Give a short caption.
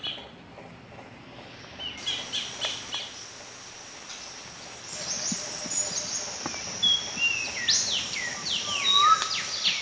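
Birds chirping and calling: many short whistled notes and quick sweeping chirps over a steady high-pitched hiss.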